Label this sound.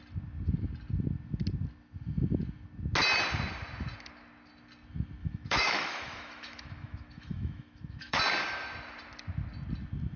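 revolver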